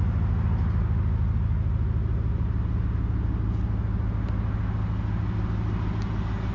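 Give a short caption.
2019 Ford F-150 Shelby Super Snake's supercharged V8 idling, a low, even rumble that holds steady throughout.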